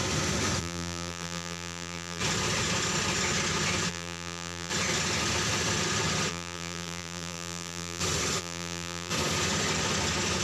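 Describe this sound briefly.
Steady hiss of compressed air from a gravity-feed spray gun spraying paint, with a machine running steadily underneath, likely the air compressor that feeds it.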